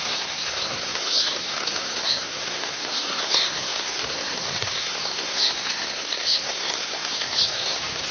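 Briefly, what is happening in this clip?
Steady hiss of rain.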